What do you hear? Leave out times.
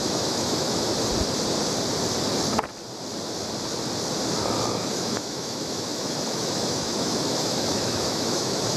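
River water rushing steadily.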